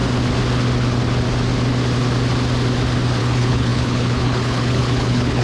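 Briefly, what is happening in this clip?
Cessna T210 in flight, heard from the cabin: a steady low drone of the engine and propeller over the rush of airflow.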